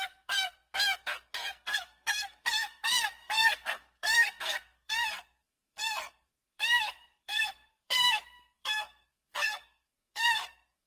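Goose honking: a long series of short, loud honks, each rising and falling in pitch. They come quickly at first, two or three a second, then slow to about one a second.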